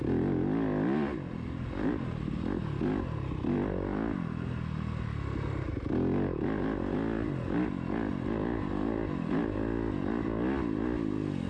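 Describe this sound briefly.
Yamaha YZ250FX four-stroke single-cylinder dirt bike ridden hard off-road, its engine note rising and falling over and over as the throttle is opened and closed, with brief drops in revs along the way.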